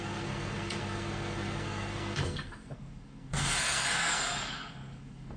monheim, klappertorstr, fischräucherei - monheim, klappertorstr, fischräucherei, vakuum
bedienung der vakuum maschine zur fischverpackung
soundmap nrw - social ambiences - sound in public spaces - in & outdoor nearfield recordings
klappertorstr, fischräucherei weber